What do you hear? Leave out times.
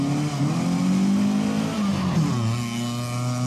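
FSO Polonez Caro rally car driven hard, its engine revving with the pitch rising and falling through gear changes and corners.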